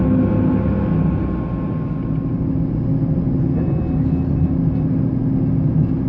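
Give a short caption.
Model railway train carrying a camera car, running along the layout track: a steady mechanical hum over a low rumble.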